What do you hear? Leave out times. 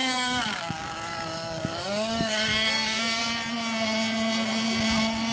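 Radio-controlled boat's motor running on the water: a steady, high-pitched whine over a hiss.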